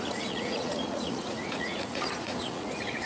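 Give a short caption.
Outdoor field ambience with birds chirping in short repeated calls throughout, over a steady background hiss.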